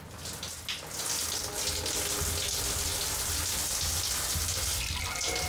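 Shower running behind the curtain: a steady hiss of falling water that starts about half a second in.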